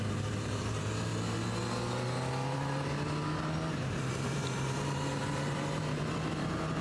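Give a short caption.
Honda CB1000R's inline-four engine running at steady revs on the move, with wind rush over the microphone.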